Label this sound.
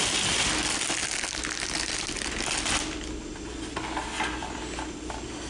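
plastic bag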